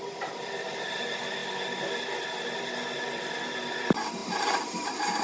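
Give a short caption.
A steady workshop machine hum under a pen marking pine.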